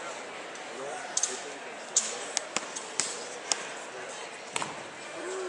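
Background chatter of spectators in an indoor fieldhouse, with about six sharp knocks scattered through the middle of the stretch.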